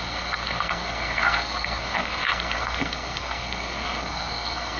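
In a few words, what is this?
ambience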